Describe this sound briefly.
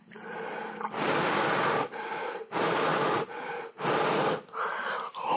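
A person eating close to the microphone: chewing and crunching through seaweed soup with rice and kimchi, with several louder bites and mouthfuls scattered through.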